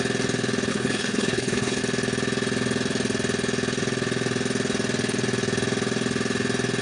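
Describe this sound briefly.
A small engine aboard an outrigger fishing boat, running steadily at idle with an even hum that does not change.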